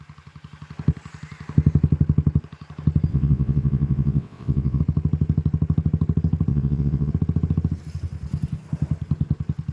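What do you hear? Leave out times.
Motorcycle engine running close by, with a fast, even pulsing beat.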